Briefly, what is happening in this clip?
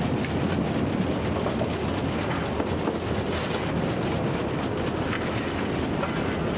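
Steady loud running noise heard from the cab of a ČSD class 423.0 steam tank locomotive under way, with its wheels clattering on the track.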